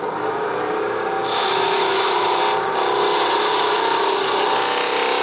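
Spindle gouge cutting a bead into a spindle spinning on a wood lathe: a steady scraping hiss of the cut over a steady tone, growing brighter about one and a half seconds in, easing for a moment around three seconds and dropping back near the end.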